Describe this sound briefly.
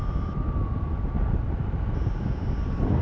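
Airflow buffeting the microphone in flight: a steady wind rush.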